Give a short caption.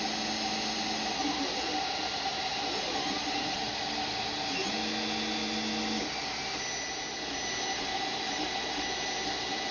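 Creality CR-10 3D printer running: a steady whir from its cooling fans, with the stepper motors whining in short tones that jump and glide in pitch as the print head moves.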